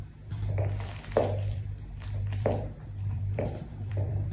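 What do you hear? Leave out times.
Dachshund puppy mouthing and chewing a soft toy: faint scattered clicks and soft rustles.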